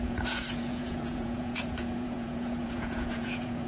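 Tarot cards sliding and brushing against each other in the hand as the front card is moved behind the others: a brief soft scrape about half a second in and a few light ticks around two seconds, over a faint steady hum.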